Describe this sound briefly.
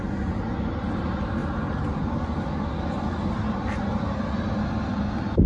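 A steady low mechanical hum and rumble with a few faint clicks.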